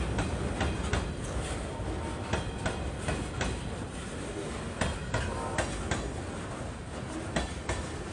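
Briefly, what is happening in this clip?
Covered hopper cars of a freight train rolling past at close range: a steady rumble of steel wheels on rail, broken by many irregular sharp clicks and clacks as the wheels pass over the rail joints.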